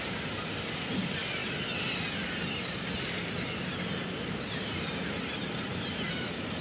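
A tractor's diesel engine running steadily, mixed with surf noise and scattered gull calls.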